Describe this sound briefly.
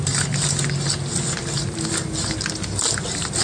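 A fish being cut on a hansua, a fixed curved blade: scattered scraping and crunching cuts through the fish.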